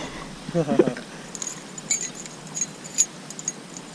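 Metal blades of a spinnerbait clinking and jingling in light, irregular ticks while a hooked wolf fish hangs from the lure and is worked off it by hand. A brief voice sounds about a second in.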